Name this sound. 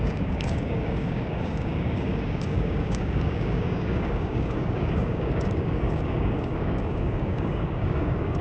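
traffic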